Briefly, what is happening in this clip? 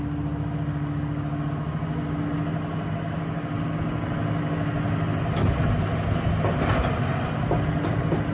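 Case 888 excavator's diesel engine running steadily while the boom, stick and bucket are worked. A higher hydraulic tone comes and goes several times as the controls are moved, with a few sharp metal knocks.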